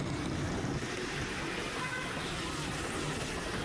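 Steady ride noise from a motorcycle moving through city traffic: the engine running under a constant rush of noise, without breaks or sudden events.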